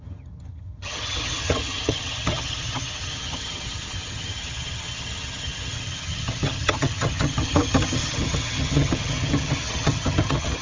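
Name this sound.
power drill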